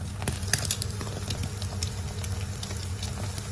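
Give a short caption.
Quail eggs frying in a small pan on a gas stove: a steady sizzle with scattered crackling pops.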